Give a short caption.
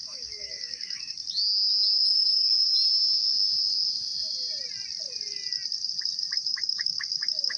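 Chorus of wild animals at a pond.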